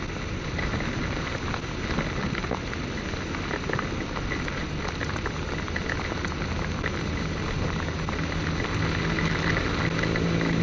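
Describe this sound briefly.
Heavy rain, many drops striking close to the microphone as a dense stream of ticks over a steady hiss.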